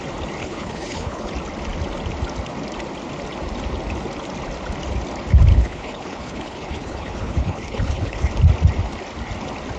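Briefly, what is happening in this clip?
River water flowing steadily, an even rushing noise.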